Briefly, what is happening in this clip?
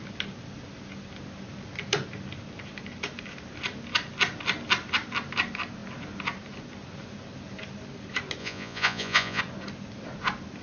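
Small plastic clicks and ticks as the PoleMaster camera's USB cable and plug are handled and pushed into the camera's socket.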